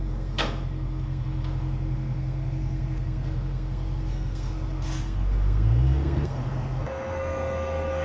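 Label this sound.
car engine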